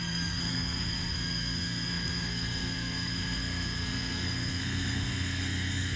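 Ryobi string trimmer running at a steady speed, a loud high whine with a low hum under it; the pitch shifts slightly about four seconds in.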